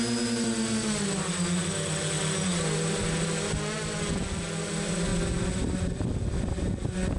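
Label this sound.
quadcopter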